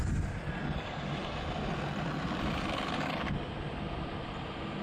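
Low rumble of truck traffic on the road, with a brief louder stretch about three seconds in.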